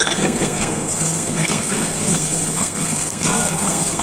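Onion, garlic, ginger and green chilli sizzling in hot ghee in a large copper pan while a steel ladle stirs them, with a couple of sharp clinks of the ladle against the pan.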